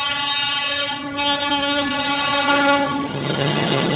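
Train horn held in one long blast of about three seconds, several steady tones together. Near the end it gives way to the noise of the train passing close by.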